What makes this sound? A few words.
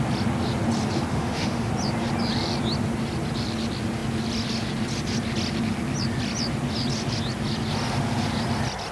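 sand martin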